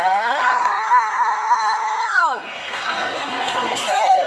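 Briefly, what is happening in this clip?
Indoor basketball game on a hardwood court: the ball dribbling and sneakers squeaking on the floor, with voices of players and onlookers.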